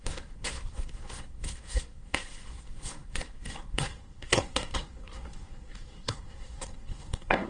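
A deck of tarot cards being shuffled by hand: a steady run of irregular card clicks, several a second.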